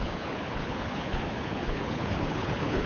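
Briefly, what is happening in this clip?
Steady wash of surf breaking and running up a sandy beach.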